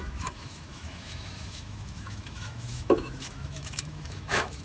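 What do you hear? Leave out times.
Steel brake caliper and worn brake pads being worked off the caliper bracket of a car's disc brake.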